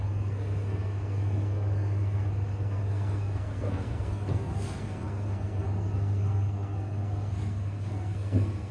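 Thyssenkrupp traction elevator car travelling down, heard from inside the car: a steady low hum and rumble of the ride, with one brief knock late on.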